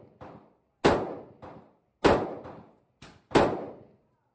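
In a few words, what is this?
rifle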